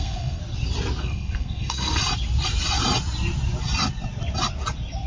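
Metal spatula stirring a watery chicken curry in a metal pan, with several scraping strokes against the pan, mostly in the second half, as freshly added water is mixed in.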